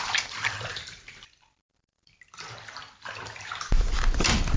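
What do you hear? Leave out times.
Bathwater sloshing and dripping as a person shifts in a bathtub, in irregular stretches broken by short silences.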